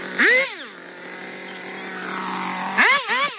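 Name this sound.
chainsaw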